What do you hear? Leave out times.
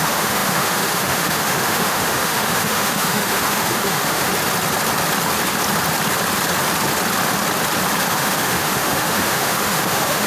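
Running water in an icy river with icicles, a steady, even rush of flowing water that doesn't change.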